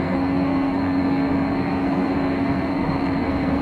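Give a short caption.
Hydraulic excavator's diesel engine and hydraulics running steadily under working load while digging and loading, heard from inside the operator's cab as a constant drone with a steady hum.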